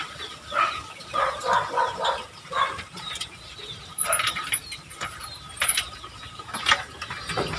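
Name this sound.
animal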